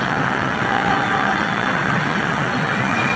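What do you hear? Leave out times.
Steady hum of city traffic in the background, with a few faint clicks.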